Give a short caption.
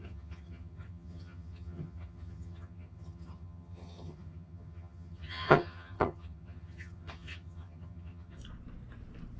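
Close-up chewing of crunchy fried carrot fries: a run of small crunches.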